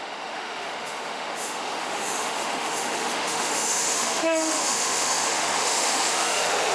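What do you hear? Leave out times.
Locomotive-hauled charter train passing through the station without stopping.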